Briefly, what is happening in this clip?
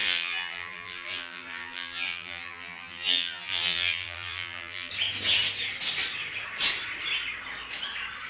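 Budgerigars chattering and warbling continuously, a busy stream of sharp chirps, clicks and squawks.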